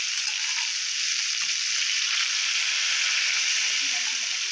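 Half-boiled whole potatoes, skins on, frying in hot mustard oil in a kadai: a steady, loud sizzle with a few sharp pops of spatter. They are stirred with a slotted metal spoon.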